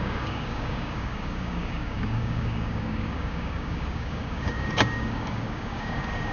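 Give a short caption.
Steady low rumble inside a running 2013 Hyundai Santa Fe's cabin.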